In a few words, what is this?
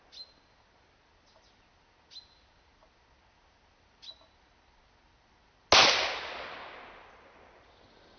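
air pistol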